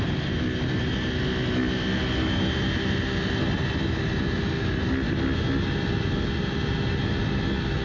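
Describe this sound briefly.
Husqvarna FC350's four-stroke single-cylinder engine running under steady throttle while riding, with heavy wind noise on the microphone.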